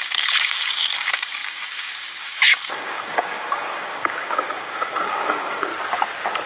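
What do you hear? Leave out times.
Small water splashes and drips with scattered light clicks as a caught largemouth bass is lifted from the water and handled.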